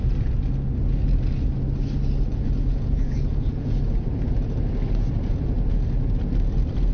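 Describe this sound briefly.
A Toyota car driving on a paved road, heard from inside the cabin: a steady low rumble of engine and tyre noise.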